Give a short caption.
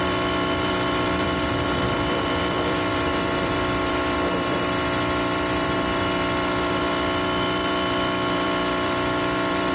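Electric pressure washer starting up as the trigger is pulled.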